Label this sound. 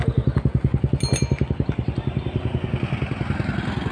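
engine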